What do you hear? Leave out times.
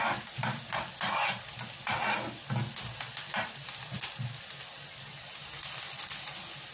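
Hand food preparation at a kitchen counter.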